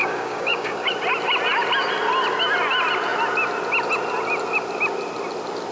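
A pack of coyotes yipping and howling together: a chorus of many short rising-and-falling yips that thins out through the middle and dies away about two-thirds of the way in, leaving a steady hiss.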